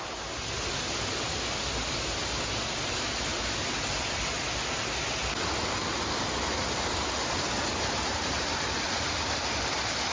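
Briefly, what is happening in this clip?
Small waterfall splashing down a rock face into a pool, a steady rush of water that grows gradually louder.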